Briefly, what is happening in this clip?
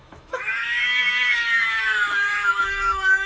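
Cats meowing and yowling.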